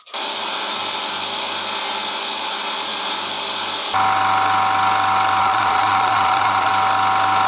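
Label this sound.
sanding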